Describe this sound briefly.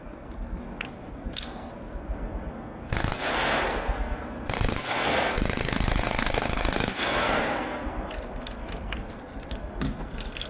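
Full-auto bursts from a Lage Max-31 open-bolt submachine gun.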